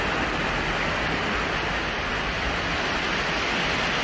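Steady rushing noise of small waves breaking on a sandy beach, mixed with wind on the microphone.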